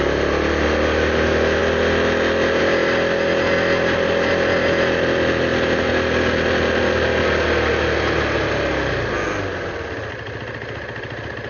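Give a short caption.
KTM Duke 390's single-cylinder engine with stock exhaust, running under steady throttle.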